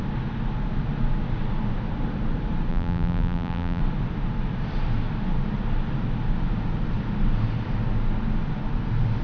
essen, forum for art and architecture, ventilation - essen, forum for art and architecture, ventilation
Walking down the stairway into the basement of the exhibition place - the humming of the ventilation.
Projekt - Klangpromenade Essen - topographic field recordings and social ambiences
Essen, Germany, 9 June 2011, 23:11